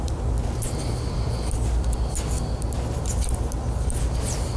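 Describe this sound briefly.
Circular knitting needles clicking and tapping softly as stitches are worked, with a couple of sharper clicks, over a low steady room hum.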